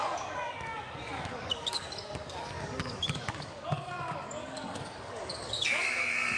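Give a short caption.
Live basketball game sound in a large gym: the ball dribbling and bouncing on the hardwood court, sharp impacts, and indistinct shouting from players and people courtside.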